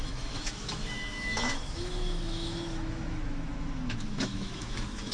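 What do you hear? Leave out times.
Tractor engine running, heard from inside the cab, its revs rising and falling several times as it manoeuvres, with a few sharp clicks and knocks.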